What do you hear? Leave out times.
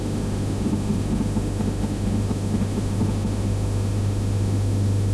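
Steady electrical mains hum, a low buzz made of several evenly spaced steady tones, with a faint hiss over it.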